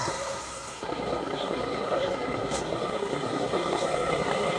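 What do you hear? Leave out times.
Truck engine sound from scale RC trucks running steadily.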